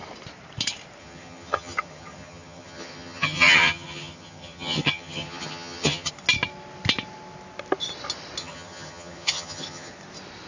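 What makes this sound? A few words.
skimmer and pot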